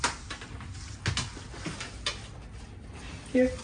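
A few scattered light clicks and taps on a hard floor: a dog's nails as it moves about hunting for a tossed treat. A man's voice calls "Here" near the end.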